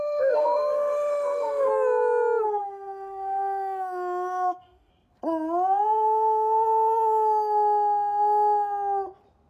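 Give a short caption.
A dog howling.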